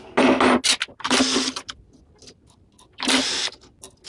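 Makita 18V cordless impact driver with a socket spinning nuts off the bolts of a steel press jig, in three short bursts of about half a second each, with light clinks of loose nuts and metal.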